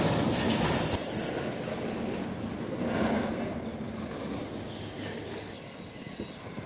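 Double-stack intermodal container train rolling past close by, its well-car wheels and trucks running over the rails. The noise fades as the last cars pass and move off, with a thin high wheel squeal about halfway through.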